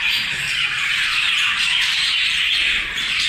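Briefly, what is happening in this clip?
A colony of budgerigars chattering and warbling together without pause, many small calls overlapping.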